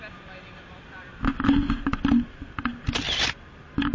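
Handling noise from a handheld action camera being moved about: knocks and rubbing on the body and microphone, clustered in the middle, with a short hissing rush shortly before the end.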